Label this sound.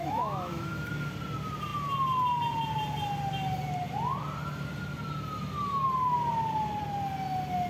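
siren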